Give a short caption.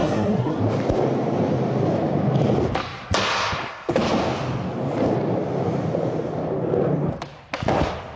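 Skateboard wheels rolling over wooden skatepark ramps, broken by several sharp clacks and thuds of the board popping and landing.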